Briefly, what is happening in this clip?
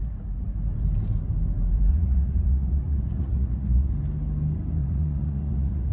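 Steady low rumble of a moving car's engine and tyres on the road.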